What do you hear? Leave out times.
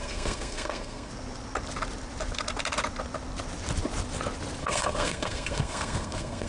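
Scattered light clicks and knocks of plastic and metal parts being handled: the connecting cord's plug is pushed into the soldering station and the plastic iron holder is moved.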